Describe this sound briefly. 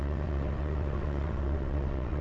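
Steady engine hum and road noise of a vehicle travelling along a paved road, heard from on board.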